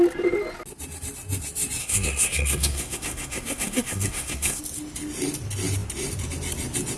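Rapid, repeated scraping and rubbing strokes as carbon deposits are worked off a Yamaha Xeon engine cylinder. The crust is soft and sticky rather than hard and crackly, which the mechanic takes for a sign that oil is getting into the combustion chamber.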